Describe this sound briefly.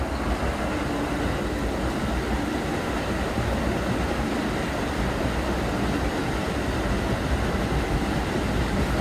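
New York City subway train of R46 cars running past on the adjacent track, wheels rolling over the rails.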